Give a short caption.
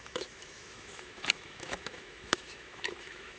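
Irregular crackles and pops from a wood fire burning under a clay cooking pot, which is steaming at a simmer, with light knocks as ingredients are tipped in from a wicker basket with a wooden ladle.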